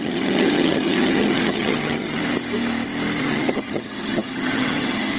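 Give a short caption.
Arctic Cat Wildcat side-by-side's engine revving up and down under load as it crawls up a steep rock ledge.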